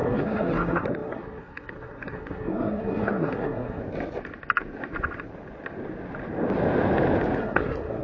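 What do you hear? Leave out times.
A snowboard carving turns through powder.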